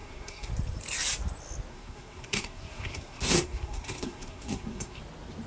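Adhesive tape being pulled off the roll and torn while it is fixed onto newspaper: several short, noisy ripping sounds, the longest about half a second in, among rustling handling noise.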